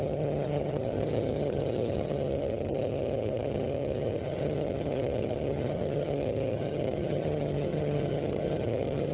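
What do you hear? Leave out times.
Racing kart engines running hard in a close pack, heard from on board one kart, their pitch rising and falling as the karts brake and accelerate through the corners.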